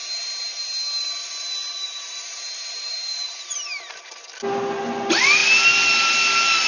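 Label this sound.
router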